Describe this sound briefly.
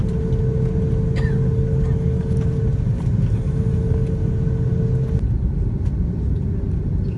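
Rolls-Royce Trent 700 turbofan engines of an Airbus A330-300 at taxi power, heard inside the cabin: a steady low rumble.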